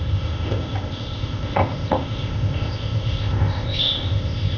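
Two sharp clicks about half a second apart from the key switch and glow-plug relay of a John Deere F1145 diesel mower, switched on with a weak battery.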